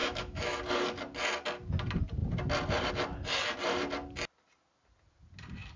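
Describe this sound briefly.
Triangular file rasping stroke after stroke across the steel teeth of a Disston crosscut saw clamped in a vise, sharpening the teeth.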